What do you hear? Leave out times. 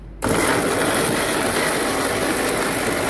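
Knocks and clicks as a stainless-steel jar is handled and set on an electric mixer grinder.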